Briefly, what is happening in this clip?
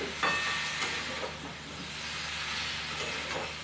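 Chalta (elephant apple) pieces sizzling steadily in oil in a metal wok while a metal spatula stirs and scrapes them.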